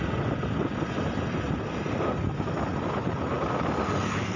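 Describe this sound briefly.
TVS Apache motorcycle riding along at speed, its engine running under heavy wind rush on the microphone.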